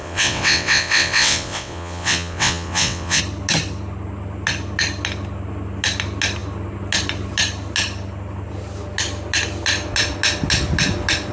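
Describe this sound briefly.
Alexandrine parakeet tapping its beak against a hand mirror, sharp clicks in quick runs of a few taps, over a steady low hum.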